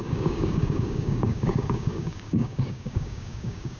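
Handling noise carried through the camera mounted on the rifle's scope as the rifle and scope are handled: an uneven low rumble full of small knocks, with sharper knocks about one and a half and two and a half seconds in.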